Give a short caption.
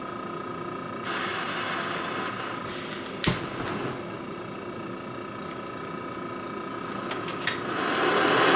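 Oxygen concentrator humming steadily with a constant tone, while small metal tools click and knock now and then. Three brief swells of hiss.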